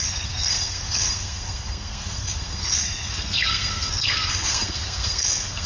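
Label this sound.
animal calls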